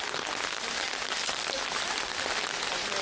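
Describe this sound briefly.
Steady rain falling on hard surfaces, with many separate close drops and drips hitting throughout.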